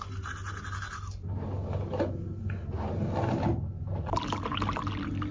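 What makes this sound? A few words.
toothbrush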